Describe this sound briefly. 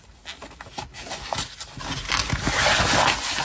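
Slippery fabric rustling as it is handled and pulled apart by hand.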